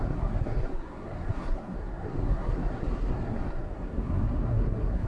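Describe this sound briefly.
BMW M2's turbocharged straight-six being driven on the road, its engine note rising and stepping with throttle and gear changes over steady tyre and wind noise.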